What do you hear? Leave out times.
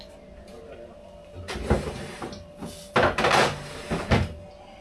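Household handling noise, a door or cupboard kind of sound.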